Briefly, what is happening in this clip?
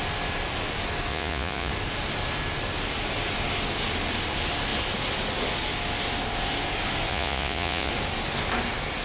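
Pressure-washer lance spraying hot water against the side panels of a bus: a steady hissing roar of spray with the washer running.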